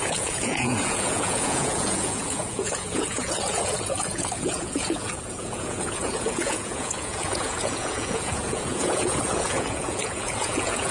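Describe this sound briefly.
Small sea waves washing and splashing against shoreline rocks, swelling louder a few times.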